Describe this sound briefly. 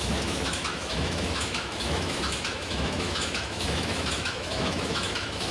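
A brochure-stitching line, a TB flex S 204 automatic stitcher feeding a palamides gamma502pro delivery, running in production: a steady, dense mechanical clatter of many fast clicks and rattles from the feeding, stitching and conveying mechanisms.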